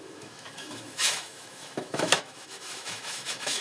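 A metal pizza paddle scraping and knocking against the stone base and steel frame of a small homemade pizza oven: a few short scrapes, about a second in, around two seconds in, and near the end.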